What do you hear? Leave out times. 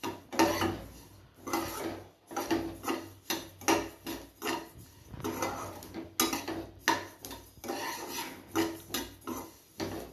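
Steel slotted spatula stirring sesame seeds as they dry-roast in a nonstick kadai.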